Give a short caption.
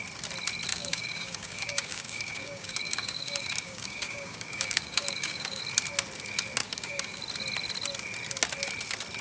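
Wood fire crackling with frequent sharp pops, over a looped night-forest soundscape.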